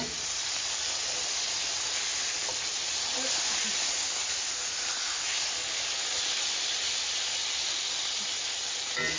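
Beef burger patties frying with a steady sizzle. A sharp knock comes shortly after the start, and a few louder knocks come near the end.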